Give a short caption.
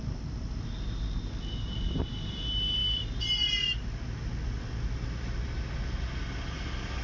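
Car engine and road noise heard inside the cabin while driving: a steady low rumble.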